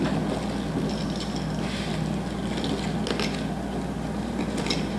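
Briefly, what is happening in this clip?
Plastic wrapping crinkling and packaging being handled as items are unwrapped, in short scattered rustles with a few small clicks, over a steady low hum.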